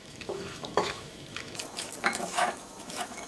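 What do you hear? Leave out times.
A metal spoon stirring and scraping in a glass bowl, mixing chicken pieces into a thick marinade with cornflour and rice flour for a crisp coating.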